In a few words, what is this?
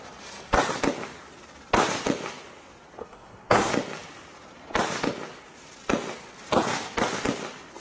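firework cake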